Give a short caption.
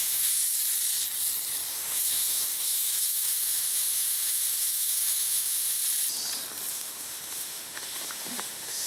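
Ground meat sizzling in a hot frying pan over a charcoal and wood fire: a loud, steady hiss.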